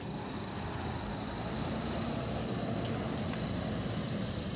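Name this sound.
engine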